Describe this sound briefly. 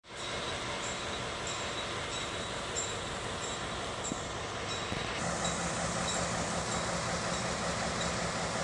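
Class 202 (ex-DR V 100) diesel-hydraulic locomotive running at a standstill, a steady, dense engine sound.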